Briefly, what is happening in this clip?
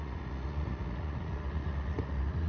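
Tennant 830-II street sweeper's engine running as the machine drives slowly across gravel, with a steady engine note.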